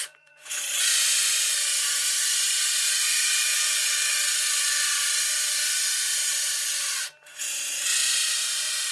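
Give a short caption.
Benchtop drill press driving a large hole saw into thick plywood.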